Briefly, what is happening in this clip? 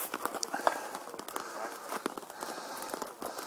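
Scattered light clicks and taps of sliotars hopping on the flat of hurleys, mixed with quick footsteps on tarmac as boys run the ball, over faint background voices.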